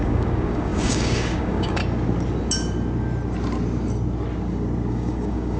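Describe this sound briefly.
Scattered light metallic clicks and clinks of a castle nut and hand tools being handled on a car's front suspension, while the nut's slot is lined up with the cotter pin hole.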